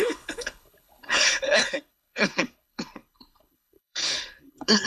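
A man's short, breathy vocal outbursts, several in a few seconds with silent gaps between them, amid reading aloud.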